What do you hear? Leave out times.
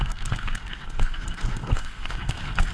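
Mountain bike clattering and rattling over a rough, rocky trail on a fast descent: dense, irregular jolts and knocks from the frame, chain and suspension, with a steady higher hum underneath.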